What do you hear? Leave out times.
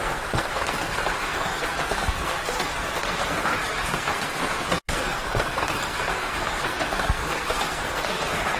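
Steady rain pattering, an even hiss of many fine drops, with no change in strength.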